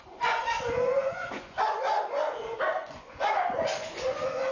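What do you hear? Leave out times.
Staffordshire Bull Terrier cross Labrador barking and whining excitedly during ball play.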